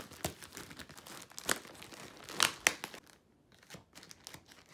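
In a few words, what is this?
plastic bag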